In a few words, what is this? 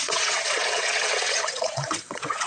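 water splashing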